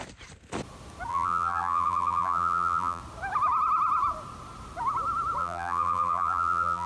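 Footsteps crunching on packed snow for about a second, then a rapid, wavering, trilling bird call, heard three times over a faint steady tone.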